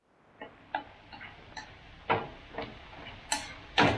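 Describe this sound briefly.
Wooden chopsticks tapping and scraping against a metal wok as sliced luffa and oyster mushrooms are stir-fried.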